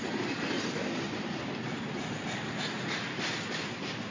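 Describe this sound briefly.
CSX double-stack intermodal freight cars rolling past: a steady rumble of steel wheels on rail with a running clatter of clicks as the wheels cross rail joints.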